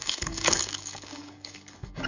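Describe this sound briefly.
A small cardboard blind box being torn open by hand: irregular rustling and crinkling of the packaging.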